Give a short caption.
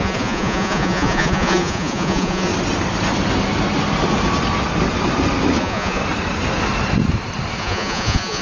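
Yellow Ganz tram rolling past on street track: a steady running rumble, with its wheels clacking over rail joints and points.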